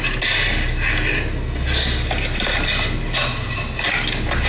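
Scattered light clicks, knocks and rustling swishes at irregular intervals, over a faint steady low hum.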